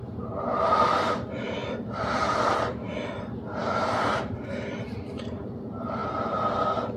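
A person blowing hard through the mouth onto wet acrylic paint to blow out a bloom: four long breathy puffs, each about a second, with short gaps between.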